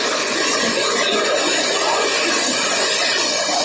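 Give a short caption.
Steady hissing rush of water as cars plough through a flooded street, pushing wakes of floodwater.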